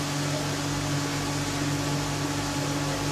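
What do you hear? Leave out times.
Steady electric hum of an underwater treadmill hydrotherapy tank running, its motor and pump giving a low drone with two steady tones over a hiss.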